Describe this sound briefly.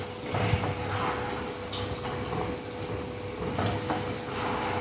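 Wooden spatula stirring and scraping chicken pieces through a thick yogurt sauce simmering in a pan, in quiet irregular strokes. A steady faint hum runs underneath.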